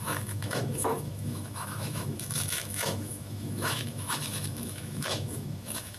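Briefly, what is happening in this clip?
Fingers plucking and tearing small pieces off a foam kitchen sponge: a string of irregular soft rips, now and then a sharper, louder one.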